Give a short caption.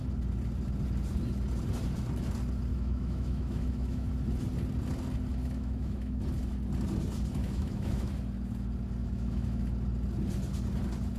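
Dennis Trident double-decker bus's diesel engine and driveline heard from inside the passenger saloon as the bus drives along.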